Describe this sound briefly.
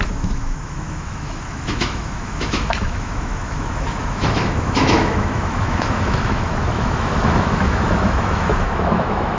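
Steady low rumble of wind and water on the microphone of a camera riding on the nose of a paddleboard gliding over calm water.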